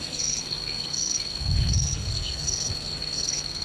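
Insects chirping: a steady high trill, with a higher chirp repeating about every 0.7 s, and a brief low rumble near the middle.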